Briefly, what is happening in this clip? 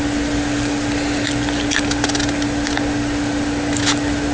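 A steady low hum under a faint hiss.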